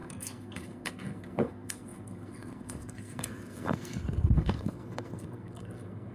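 Handling noise as the camera is picked up and moved on a table: scattered clicks and knocks, with one heavy thump a little past halfway as it is set down.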